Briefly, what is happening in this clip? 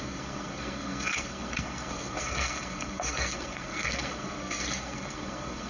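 A few faint, short scrapes and clicks, about half a dozen spread apart.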